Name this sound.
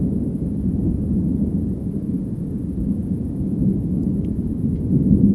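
thunder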